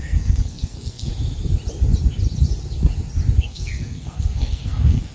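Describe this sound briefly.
Outdoor rural ambience: wind buffeting the microphone in uneven low gusts, with short scattered bird chirps and a steady high-pitched insect whine.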